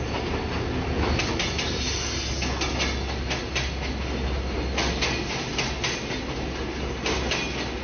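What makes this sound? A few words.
passing train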